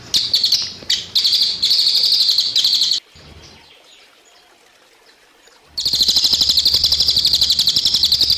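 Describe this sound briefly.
Crested jay (cililin) giving its rapid-fire 'tembakan' call.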